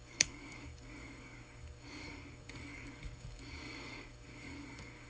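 A man's steady wheezy breathing in and out, from someone recovering from major surgery, with one sharp click of the pliers about half a second in as he works the coax braid.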